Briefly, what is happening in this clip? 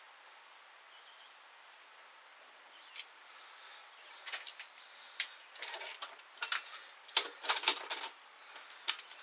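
Clusters of sharp metallic clicks and clinks, some ringing briefly, as a brass workpiece is set and clamped in a three-jaw lathe chuck with the lathe stopped.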